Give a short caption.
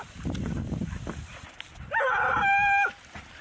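A pack of PennMarydel foxhounds in full cry, several hounds baying at once in long overlapping calls. The cry comes in two spells.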